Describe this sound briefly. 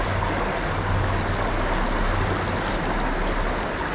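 Small, clear mountain creek flowing steadily, a soft even rush of water, with a few faint ticks.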